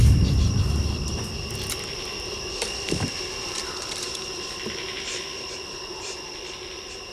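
Night insects chirring steadily with a high, even drone, with a few faint ticks. A low rumble dies away over the first second or so.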